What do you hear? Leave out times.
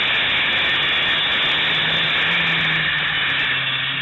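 Racing kart engine heard onboard at full race pace.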